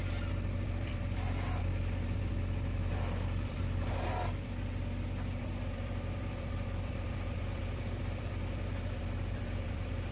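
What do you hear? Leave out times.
JCB 3DX backhoe loader's diesel engine running steadily under load as the backhoe digs, heard close up from the operator's seat.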